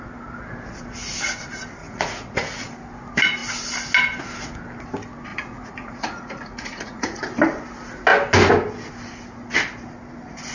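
Scattered knocks and clacks of an axe and hand tools being set down and handled on a workbench, with paper towel being torn off and rustled; the loudest knocks come about eight seconds in.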